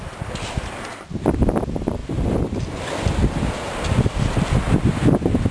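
Wind buffeting the camera's microphone in uneven gusts, a rough low rumble that picks up strongly about a second in.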